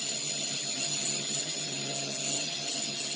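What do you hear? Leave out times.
A few light handling clicks.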